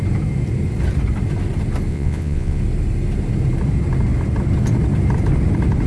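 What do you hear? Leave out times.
Cabin noise of a jet airliner landing: a steady rumble of engines and airflow.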